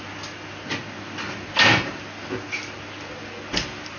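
Kitchen handling noises: a few short knocks, one loud sharp clack about two seconds in and a softer one near the end.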